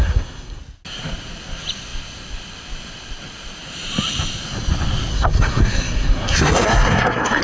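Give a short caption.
Stream water rushing over rocks, with gusts of wind buffeting the action-camera microphone. The sound breaks off abruptly a few times where short clips are cut together.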